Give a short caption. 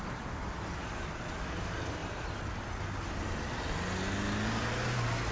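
City street traffic.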